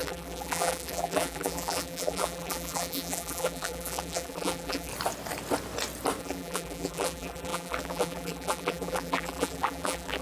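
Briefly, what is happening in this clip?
Close-up crunching and chewing of a crispy seasoned fried chicken drumstick: many short crisp crackles throughout.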